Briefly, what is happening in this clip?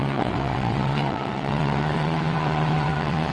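Mitsubishi Fuso ten-wheel dump truck's turbo diesel engine working under load as the bogged truck tries to drive out of deep mud.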